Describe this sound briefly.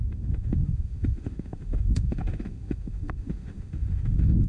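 Wind buffeting the microphone in an uneven low rumble, with scattered short clicks over it.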